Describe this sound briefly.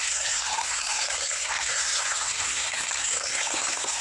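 Mountain spring water trickling and splashing in a thin sheet over rock, a steady, fine crackling flow.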